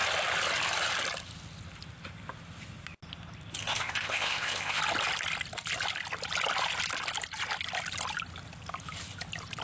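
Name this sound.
washing water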